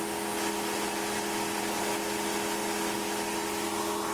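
Ford 2.7-litre EcoBoost twin-turbo V6 idling steadily, heard under the open hood as an even hum with a few fixed tones.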